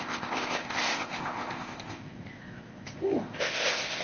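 Paper food wrapper crinkling and rustling in the hands, loudest just at the start and again near the end, with a short "mm" about three seconds in.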